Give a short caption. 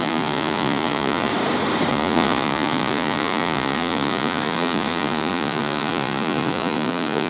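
ALn 668 diesel railcar running slowly along the track, giving a steady engine sound mixed with wheel noise.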